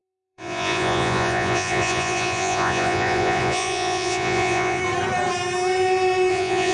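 Loud, steady outdoor fair noise that cuts in abruptly just under half a second in: a long held pitched tone over a dense bed of crowd noise and voices.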